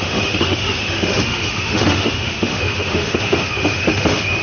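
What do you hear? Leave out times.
Small tourist ride-on train running steadily, with a dense clatter and a steady high whine. It opens with a three-note falling chime.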